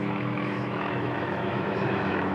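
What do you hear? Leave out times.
Police helicopter circling overhead.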